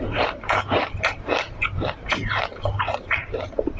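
Close-miked chewing of a mouthful of dry sesame seeds: a dense, irregular run of small crisp crunches and crackles, several a second.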